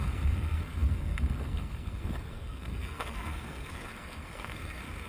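Low wind rumble on the microphone over choppy sea water, with faint water noise and a few soft, scattered clicks.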